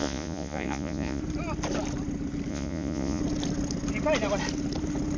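Small boat's engine idling with a steady low hum, over a constant hiss of wind and water.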